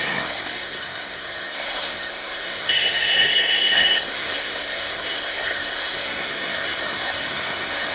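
Steady wind and road noise from a motorcycle riding along a highway, with a vehicle horn sounding one steady note for about a second and a half around the middle.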